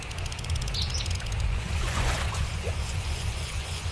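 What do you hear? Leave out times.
Outdoor river ambience: steady rushing water with a low rumble, and a few brief bird chirps.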